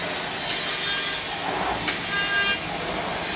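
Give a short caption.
High-speed cutting spindle of a 5-axis CNC trimming machine working a plastic luggage shell.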